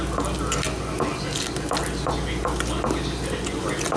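A metal utensil clinking against a glass bowl: sharp, uneven clicks, about two a second.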